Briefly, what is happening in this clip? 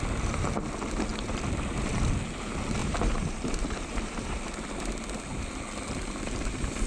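Electric mountain bike rolling fast down a dry, rocky dirt trail.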